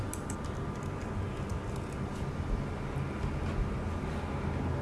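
Keystrokes on a computer keyboard: a quick run of light clicks through the first two and a half seconds, then stopping. A steady low rumble of background noise runs under them.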